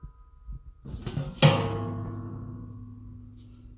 Sound effects > Objects / House appliances
A water bath canning lid open and close.